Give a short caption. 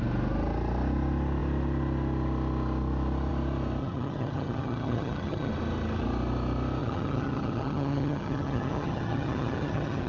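2019 Yamaha Kodiak 700 ATV's single-cylinder engine running under way.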